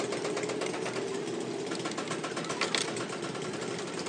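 A machine running steadily in the background with a fast, even pulsing, like an engine at idle. There is one brief sharp click about two and a half seconds in.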